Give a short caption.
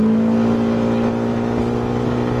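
Outboard motor on an inflatable boat opened up to full throttle, its steady note climbing slowly as the boat gathers speed.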